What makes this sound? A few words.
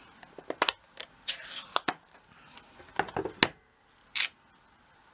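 stamp and ink pad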